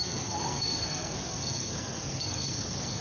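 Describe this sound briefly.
Steady high-pitched chorus of crickets and other insects on a summer evening.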